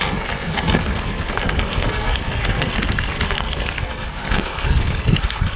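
Wind buffeting the microphone of a gravel bike in motion, with a steady crackle of tyres rolling over a rough surface.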